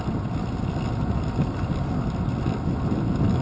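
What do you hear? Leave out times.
Steady low rumble of wind buffeting and road vibration on a handlebar-mounted GoPro Hero 2 as a bicycle rolls along a paved path.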